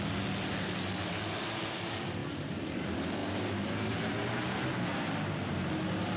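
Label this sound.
motorcycle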